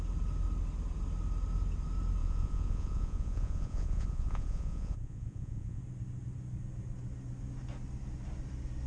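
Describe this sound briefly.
Motorhome engine idling, heard from inside the cab.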